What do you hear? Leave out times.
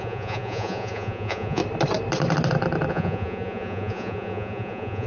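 Scattered clicks and knocks of tools and parts being picked up and set down on a workbench mat.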